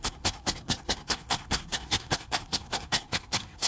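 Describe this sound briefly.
Barbed felting needle stabbing over and over into a needle-felted wool cat head, each stab a crisp punching click.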